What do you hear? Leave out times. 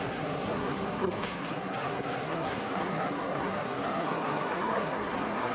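Inside a Sunwin city bus on the move: a steady hum from the bus's drive system and the road, its pitch drifting up and down with speed, with a few short clicks or rattles from the cabin.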